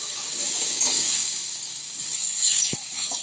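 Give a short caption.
Chopped tomato sizzling in hot oil in a kadhai.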